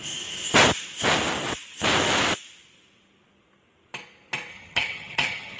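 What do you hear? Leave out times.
Hammer knocking a broken stud out of a steel truck wheel hub.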